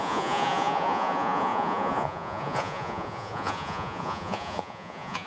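Ice hockey game sound on the rink: skate blades scraping and hissing on the ice, with several sharp clacks of sticks and puck in the second half.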